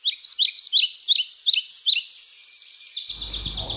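A songbird singing a run of quick, high, downward-sweeping chirps, about four a second, breaking into a faster trill past the halfway point.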